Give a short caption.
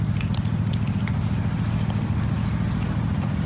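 A cat crunching dry kibble, with irregular sharp crunches as it bites, over a steady low hum.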